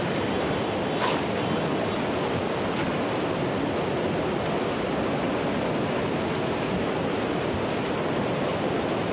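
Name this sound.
tsunami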